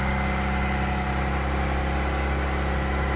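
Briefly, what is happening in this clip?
Fishing boat's diesel engine running steadily at a constant speed, a low, even hum with no change in pitch.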